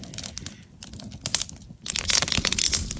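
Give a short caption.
Rounded beach cobblestones clattering and crackling as the surf rolls them over one another.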